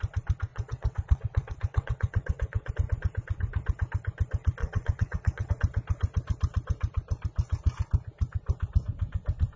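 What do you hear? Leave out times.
Single-cylinder diesel engine of a walk-behind two-wheel hand tractor running steadily under load while it pulls a plough through dry soil, with an even, fast chug.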